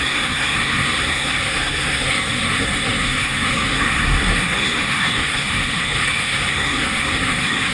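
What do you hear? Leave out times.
Snowmobile engine running at a steady cruising speed, its pitch holding nearly constant, under a continuous rushing noise.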